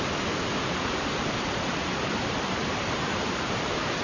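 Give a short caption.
Fast-flowing mountain stream, swollen with rainy-season water, rushing over rocks and small drops: a steady, even rush of water, very strong.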